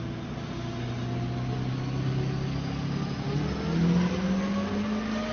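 Twin-turbo LS V8 in a Jeep TJ making its first pull on a chassis dyno: the engine note climbs steadily as it revs up under load, loudest about three and a half seconds in, with a thin high whine rising along with it.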